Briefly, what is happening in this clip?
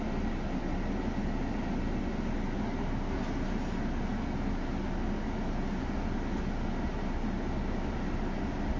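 Interior running noise of a Scania articulated city bus with a compressed natural gas engine and ZF Ecolife automatic gearbox, heard from the passenger cabin: a steady, even drone of engine and rolling noise with a faint steady high tone above it.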